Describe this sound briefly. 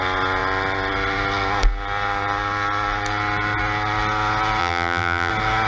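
Motorized bicycle's small engine running at a steady speed under way.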